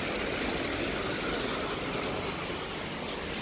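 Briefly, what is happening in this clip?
Traffic on a wet city road in the rain.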